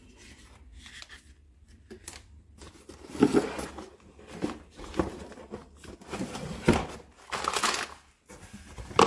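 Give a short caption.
Unboxing a plastic toy set: a cardboard carton handled and opened, clear plastic packaging bags crinkling and tearing, and hard plastic parts knocking together. The sounds come in irregular rustles and sharp clicks.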